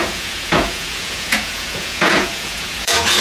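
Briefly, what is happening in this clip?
Dishes and glass bowls set down one by one on a large metal tray table.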